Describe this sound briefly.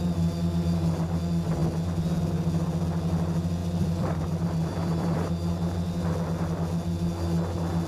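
Quadcopter drone's electric motors and propellers running with a steady hum as it climbs, heard up close from the camera mounted on the drone.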